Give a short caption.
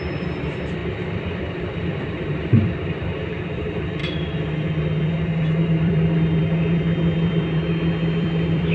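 Scania K230UB city bus heard from inside the passenger cabin while under way: a steady engine and drivetrain drone.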